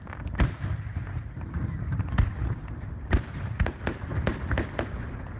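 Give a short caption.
Aerial firework shells bursting: more than a dozen sharp bangs at uneven spacing, with crackle and rumble between them.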